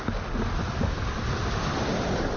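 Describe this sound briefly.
Sea waves washing, with wind buffeting the microphone.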